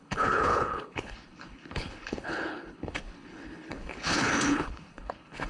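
A hiker's heavy sighing breaths, out of breath from a steep climb under a full backpacking pack: two long breaths about four seconds apart, with a few sharp clicks and taps between them.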